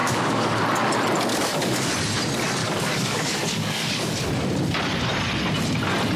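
A car crashing: a dense, continuous crashing noise with many sharp crunching impacts.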